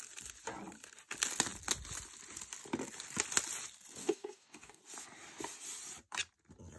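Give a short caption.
Packaging crinkling and tearing as a Zendikar Rising Gift Bundle cardboard box is unwrapped and opened, with cardboard sliding and small taps.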